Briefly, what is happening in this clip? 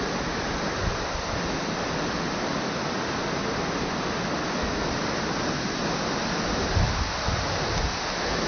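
Glacier-meltwater waterfall pouring down a rock face into a snow-and-ice gorge: a steady, even rush of falling water and spray.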